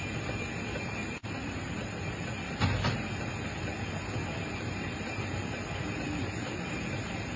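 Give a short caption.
Tissue napkin folding machine running steadily: an even, continuous mechanical noise from its rollers and folding heads.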